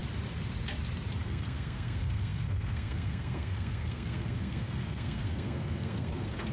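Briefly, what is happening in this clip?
Steady rain falling in a thunderstorm.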